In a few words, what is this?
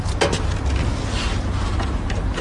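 screwdriver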